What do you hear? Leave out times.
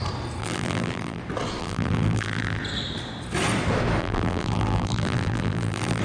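Basketballs bouncing on a gym court: many irregular sharp thuds throughout.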